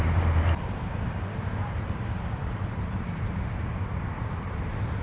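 Steady wind noise on the microphone over open water, with a low rumble that cuts off abruptly about half a second in.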